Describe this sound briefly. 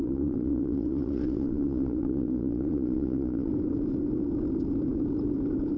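Steady, loud rumble of wind and road noise picked up by a bicycle-mounted camera while riding, with a constant low drone and no break in it.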